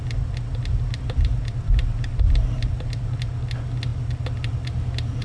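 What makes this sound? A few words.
clicking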